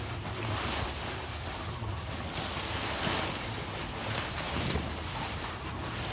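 A cow feeding on long-bladed fresh grass at close range: the leaves rustle and crunch in irregular strokes as it tears and chews them, with a stretch of louder rustling partway through as blades brush close by.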